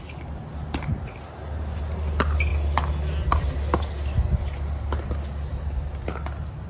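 A pickleball rally: a run of sharp pocks as paddles hit the plastic ball back and forth, about eight in all, several coming half a second apart. A steady low hum runs underneath from about one and a half seconds in.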